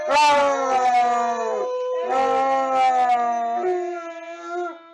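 Basset hound howling: three long drawn-out howls in a row, each sliding slightly down in pitch, the last one lower and softer.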